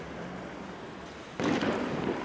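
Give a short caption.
Aerial fireworks shells bursting. The noise of earlier bursts fades.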